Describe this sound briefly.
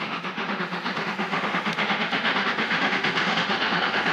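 Steam-hauled freight train passing.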